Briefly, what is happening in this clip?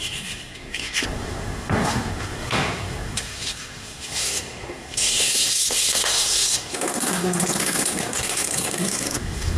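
Hand rubbing on the knife handle in steady strokes, like sandpaper. It gives way to crinkling and rustling as a paper template is folded and pressed around the blade.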